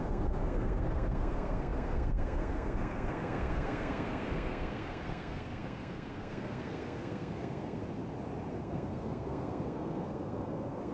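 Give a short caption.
Muffled underwater water noise heard through a GoPro's waterproof housing.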